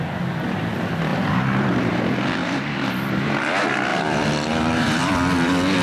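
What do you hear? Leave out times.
Racing quad bike engines revving hard, the pitch rising and falling as the riders accelerate, shift and back off over the jumps and climbs.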